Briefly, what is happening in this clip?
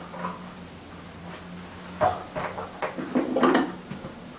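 Knocks and rattles of a microphone stand being handled and set in place.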